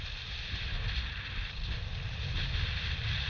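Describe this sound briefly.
Wind rushing over the camera microphone in paraglider flight.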